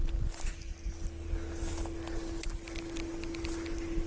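Wind buffeting the microphone with a low rumble, under a steady faint hum and a single sharp click about two and a half seconds in.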